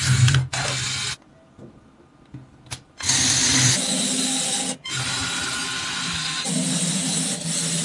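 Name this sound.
toy motor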